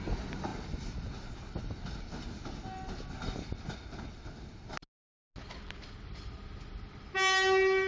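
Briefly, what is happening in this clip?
An EN57 electric multiple unit rumbles as it pulls away along the platform.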